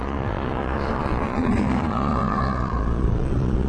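A vehicle passing on the road alongside, its tyre and engine noise swelling to a peak about halfway through and then fading.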